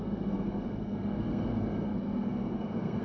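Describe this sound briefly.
A 2023 Jeep Wrangler Rubicon's 2.0-litre petrol engine running on the move with road noise.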